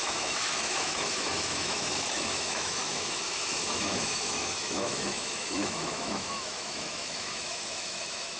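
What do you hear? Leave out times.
Steam tank engine (JNR Class C11) moving slowly, with a steady hiss of escaping steam and occasional knocks and clanks from the running gear and rails.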